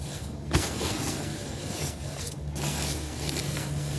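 Used jackets being handled and shifted in a clothing bin, fabric rustling over a steady low hum, with one short knock about three-quarters of a second in.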